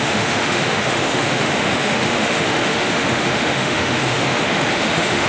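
Steady rush of floodwater from a swollen river, an even continuous noise with no breaks or separate events.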